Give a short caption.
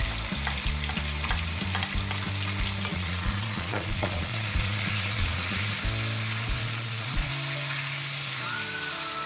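Pig blood curd sizzling in hot oil in a steel wok as it is stir-fried, with a wooden spatula now and then clicking and scraping against the pan.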